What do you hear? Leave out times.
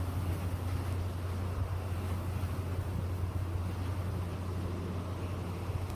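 Hurricane-force wind buffeting the phone's microphone as a steady low rumble, with the hiss of wind-driven rain.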